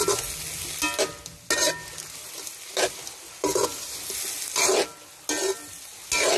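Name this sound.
stir-frying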